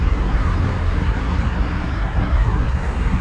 Binckhorst, Laak, The Netherlands - A flag pole squeaking
Traffic on a windy day, a chain slightly beating against an iron gate and a flag pole squeaking..
Binaural recording (dpa4060 into fostex FR2-LE).
Binckhorst Mapping Project.